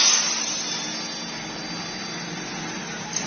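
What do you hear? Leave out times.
Plastic moulding machine in a small workshop running with a steady hum.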